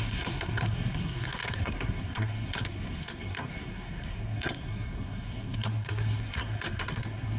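Handling noise of a camcorder on a small tripod: many irregular sharp clicks and knocks as it is moved and set up, over a steady low hum.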